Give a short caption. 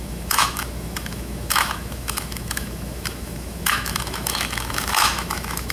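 Plastic clicks and clacks of a Rubik's Cube's layers being turned by hand, coming at irregular intervals.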